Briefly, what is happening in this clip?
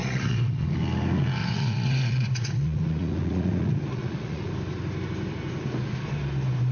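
Car engines revving, their pitch rising and falling several times.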